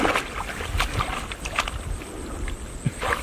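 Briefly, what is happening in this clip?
Hands digging and groping through mud and shallow muddy water.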